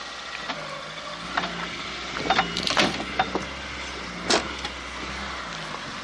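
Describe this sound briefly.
A few sharp knocks and clanks.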